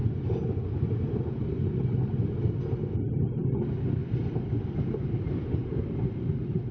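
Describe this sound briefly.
Passenger train rolling past, its wheels clattering steadily over rail joints and switch points in a loud, continuous rumble.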